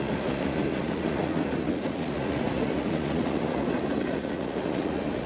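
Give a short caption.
Freight cars of a Union Pacific manifest train, tank cars and open-top hoppers, rolling past close at speed: a steady rolling noise of steel wheels on rail, with faint high ringing tones and a few sharp clicks.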